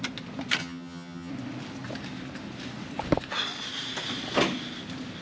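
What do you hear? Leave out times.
Clicks and knocks from a hotel room door's lever handle and latch as the door is worked.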